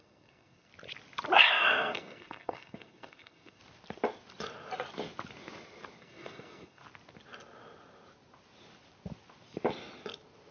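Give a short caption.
Close-miked eating and drinking sounds.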